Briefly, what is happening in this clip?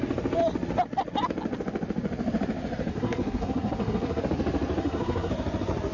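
Helicopter running, its rotor beating in a rapid, steady rhythm and making a lot of noise.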